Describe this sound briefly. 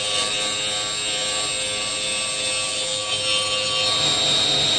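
A spindle moulder fitted with a saw blade runs steadily while sawing through the sides of a wooden box to cut its lid off.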